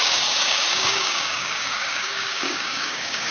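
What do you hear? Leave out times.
Small shol (snakehead) fish frying in hot oil in a metal wok over a wood fire, a loud steady sizzle.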